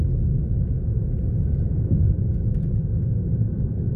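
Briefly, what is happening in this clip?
Car driving slowly: a steady low rumble of engine and tyres, with a few faint ticks.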